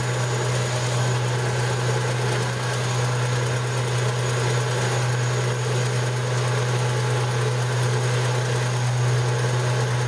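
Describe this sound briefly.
Stripe Hog stripe-removal truck running steadily: a loud, even engine drone with a strong deep hum.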